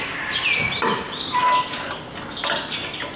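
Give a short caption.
Irregular metal taps, knocks and clinks of hand tools on a front steering knuckle as the wheel-speed sensor is worked loose.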